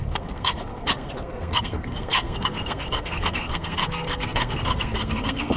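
Small Pomeranian panting hard and fast while running, about four quick breaths a second, close to the microphone, over a low rumble of movement.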